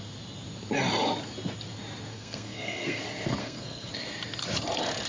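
Angler breathing hard through his nose: a loud sniff about half a second in, then softer breaths, with a few faint clicks near the end.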